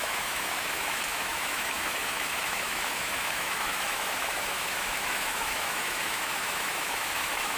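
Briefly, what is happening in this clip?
Steady rushing of a small rocky stream's flowing water.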